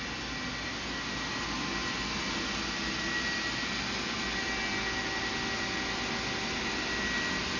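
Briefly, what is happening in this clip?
Steady mechanical hum with a constant whine, from a powered-up Hwacheon CUTEX 240 SMC CNC lathe standing idle.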